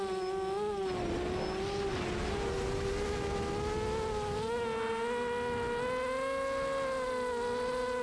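Brushless motors of a QAV250 FPV quadcopter spinning 5-inch props, a steady high buzzing whine with many overtones. Its pitch sags a little and then rises and wavers as the throttle changes. A rushing noise rides over it from about a second in until nearly five seconds.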